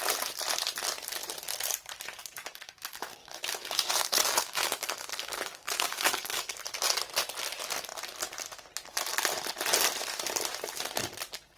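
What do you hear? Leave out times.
Plastic packaging crinkling and rustling as a rolled diamond-painting canvas is unwrapped by hand.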